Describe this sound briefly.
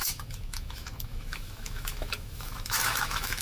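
Clear plastic parts bags crinkling as they are handled and opened, with a few sharp clicks.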